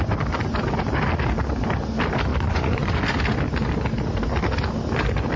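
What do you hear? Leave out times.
Heavy wind buffeting the microphone on a jet ski running at speed, with the watercraft's engine and water noise mixed into a loud, steady rumble.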